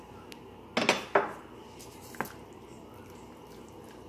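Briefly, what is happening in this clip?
A few scattered knocks and clicks of kitchen utensils against a frying pan as food is added and stirred.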